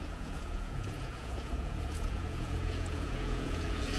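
Low rumble of an approaching London Underground train on the tracks beside the path, growing slowly louder.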